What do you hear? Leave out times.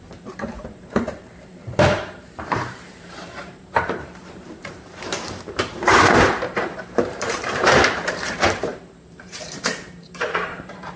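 Cardboard box and packaging inserts being handled and pulled apart: rustling and scraping with a string of irregular knocks and thumps.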